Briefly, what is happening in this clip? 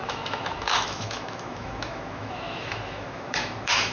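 Plastic clicks, knocks and light rustling as AA batteries are loaded into a Digitek DFL-044 camera flash and its body is handled.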